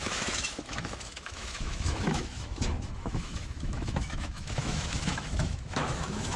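Cardboard boxes being shifted and dragged among broken glass and debris in a dumpster: rustling and scraping with many scattered knocks and clinks.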